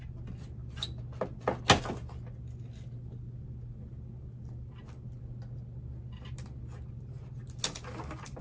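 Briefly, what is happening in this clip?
Hand pruning shears snipping through orchid roots and a plastic basket pot, in scattered sharp clicks over a steady low hum.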